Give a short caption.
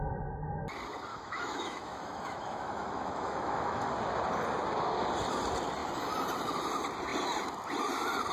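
Electric motor of a Traxxas Rustler RC truck whining and rising and falling in pitch again and again as the throttle is worked, with its tyres crunching and scattering on loose gravel and dirt.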